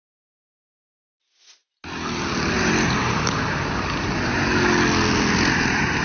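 Silent for about two seconds, then racing karts' engines come in suddenly and run loudly as the karts lap the track, their pitch rising and falling.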